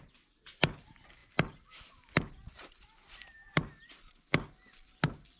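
Repeated heavy striking blows, like a hammer or chopping tool hitting something solid: about nine evenly spaced blows, roughly one every three-quarters of a second.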